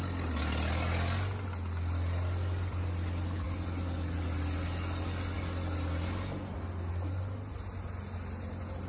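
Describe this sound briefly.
Schield Bantam T35 cable excavator's LeRoi gasoline engine running steadily under load as the machine digs, lifts and swings its bucket, its note swelling and easing with the work. A few sharp clanks of the bucket and cable rigging.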